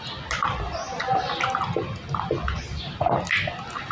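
Wet eating sounds of ripe soursop pulp being sucked and chewed, with irregular lip smacks and small sharp clicks.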